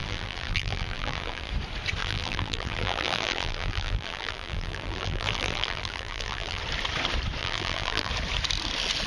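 Wind rumbling on the microphone over water sloshing and splashing beside the boat. About eight and a half seconds in, a hooked shark thrashes at the surface and a rush of splashing spray rises.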